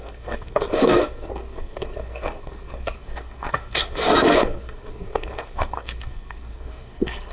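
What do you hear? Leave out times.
Close-miked chewing of thick, chewy Chinese glass noodles in spicy sauce: many small wet mouth clicks.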